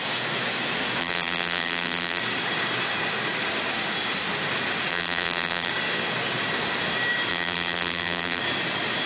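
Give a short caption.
Union Pacific freight cars rolling past at speed: a loud, steady roar of steel wheels on the rails, with a faint high squeal now and then.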